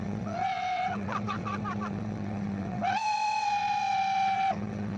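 Tractor engine running steadily, driving the fan-blower of a homemade gulal machine, a constant low drone. Over it, people let out long, loud held whooping shouts: a short one about half a second in and a longer one of about a second and a half from about two and a half seconds in.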